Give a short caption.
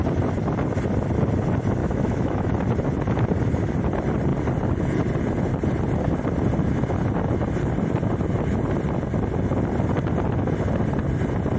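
Steady wind rush over the microphone of a motorcycle cruising at speed on a highway, with the Hero Xpulse 200 4V's engine and road noise underneath.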